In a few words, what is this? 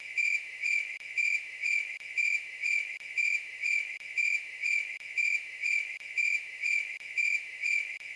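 cricket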